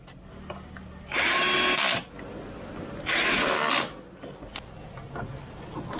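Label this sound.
cordless drill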